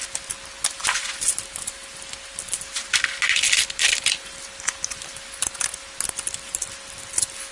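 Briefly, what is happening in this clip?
Hands handling the parts of an opened LCD monitor.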